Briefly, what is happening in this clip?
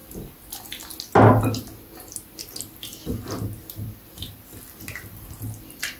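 Wet squelching and squishing of hands working a thick yogurt-and-spice marinade into a raw whole chicken, in soft irregular bursts.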